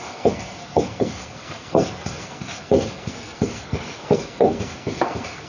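Marker pen writing on a whiteboard: a run of short, irregular strokes as words are written out letter by letter.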